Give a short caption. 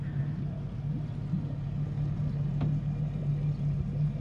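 Yamaha 60 hp four-stroke engine idling steadily and evenly, running well.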